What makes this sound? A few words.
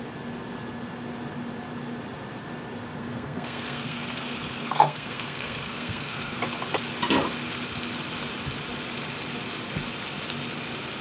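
frying food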